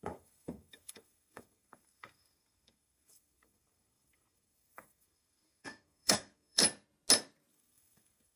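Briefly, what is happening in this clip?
Small hammer striking metal: a few scattered taps.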